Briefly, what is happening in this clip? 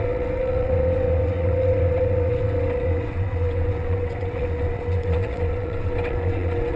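Kramer 380 wheel loader's diesel engine running steadily as it drives and turns with its snowplow, with a steady whine that falls slightly in pitch over the engine's hum.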